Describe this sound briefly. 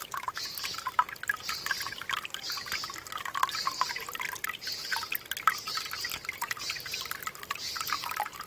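Water welling up through a hole in a rusty metal plate and spilling over it, bubbling and trickling.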